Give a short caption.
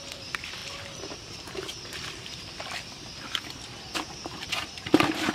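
Wet mud squelching and clicking under hands and bare feet as a snakehead fish is picked out of the mud.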